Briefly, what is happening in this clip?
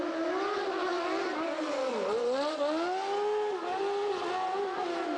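Red single-seat buggy's engine being driven hard through drifts, revving up and down over and over.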